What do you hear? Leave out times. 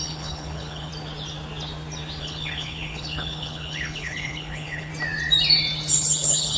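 Several songbirds singing in woodland, overlapping whistled and trilled phrases that come in three louder bouts. A steady low hum runs underneath.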